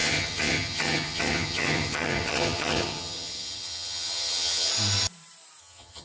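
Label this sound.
hammer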